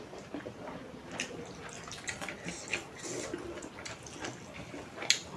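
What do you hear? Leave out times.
Close-miked eating sounds: wet chewing and lip smacks with scattered sharp mouth clicks, from smoked pork intestine and rice eaten by hand.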